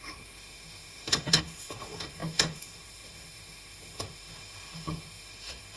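Spatula scraping and tapping against a nonstick frying pan as a thin pancake is loosened and turned over: several sharp clicks and scrapes, the loudest about one and two seconds in, over a faint steady hiss.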